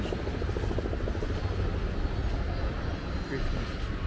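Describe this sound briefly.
Outdoor city ambience: a steady low rumble with faint voices of people nearby.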